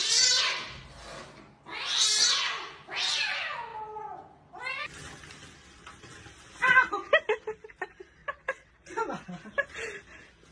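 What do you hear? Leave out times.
Two cats yowling at each other in a standoff: about five long, loud, wavering yowls, one after another.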